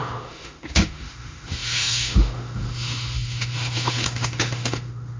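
Trading cards handled on a tabletop: a sharp tap about a second in, then a brief rustling swish and a soft thump, with a few light clicks near the end. A steady low hum runs underneath.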